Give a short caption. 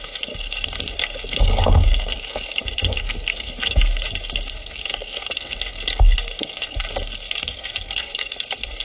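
Underwater ambience picked up by a diver's camera: a steady hiss with fine crackling and irregular low thuds of water moving against the housing.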